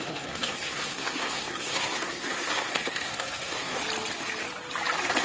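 Tap water running from a plastic pipe into a plastic basin and splashing as hands rinse leafy greens under the stream. The splashing gets louder about four and a half seconds in.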